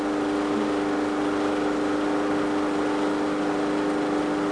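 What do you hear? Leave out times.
Steady background hum: one strong low tone with a few fainter tones above it, over a soft even hiss.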